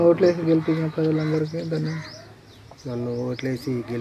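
A man talking into a microphone, with a pause a little past the middle, while small birds chirp in the background.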